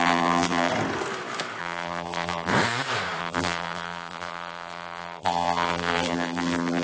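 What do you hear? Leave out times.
Dirt bike engine revving up and down as the bike rides through the woods.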